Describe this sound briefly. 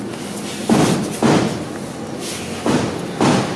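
Dull thuds coming in pairs.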